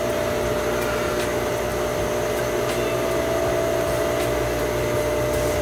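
Electric sewing machine running steadily, stitching a seam, with a constant motor hum.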